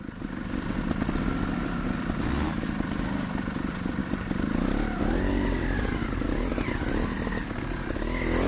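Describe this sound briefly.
Trials motorcycle engines running at idle throughout.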